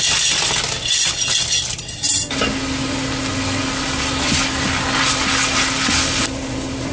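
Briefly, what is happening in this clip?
Minced meat sizzling as it fries in a cast iron wok, stirred and scraped with a wooden spatula, with scattered clinks and knocks of utensils.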